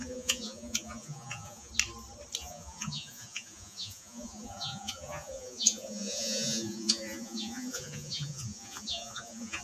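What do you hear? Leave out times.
Dry tamarind pods being cracked and peeled by hand and eaten: a steady run of sharp crackles and clicks from the brittle shells.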